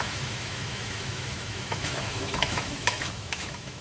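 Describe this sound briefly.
Pork spare ribs sizzling as they are sautéed in a wok, stirred and scraped with a wooden spatula that clicks against the pan now and then.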